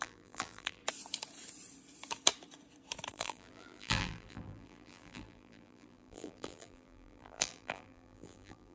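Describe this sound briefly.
Scattered light clicks and taps of kitchen utensils and bowls being handled while baking ingredients are measured.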